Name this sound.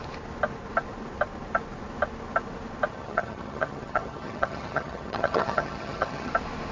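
turn signal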